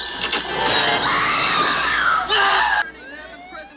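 Film soundtrack: loud shouting of "Sidney, come back! Sidney!", with a sharp bang about half a second in. About three seconds in the sound drops and a rising, siren-like wail begins.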